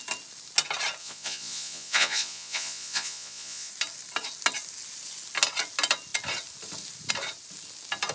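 Diced carrots, green onion and jalapeño frying with a steady sizzle on a hot 17-inch Blackstone steel griddle, while a wide steel spatula repeatedly scrapes and clacks against the griddle top as it tosses them.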